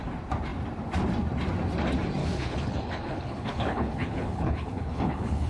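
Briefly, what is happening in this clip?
W.G. Bagnall 0-4-0 saddle-tank steam locomotive moving slowly through the station, its wheels clanking irregularly over the rail joints over a steady low rumble.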